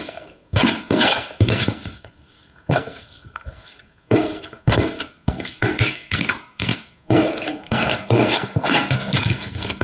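Chopped sweet corn being scraped out of a plastic bowl into a stone mortar: irregular scrapes and taps, sparse at first, then coming thick and fast from about halfway through.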